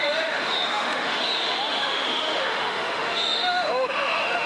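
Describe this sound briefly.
Many overlapping voices talking and shouting in a large, echoing gymnasium, with no single voice standing out.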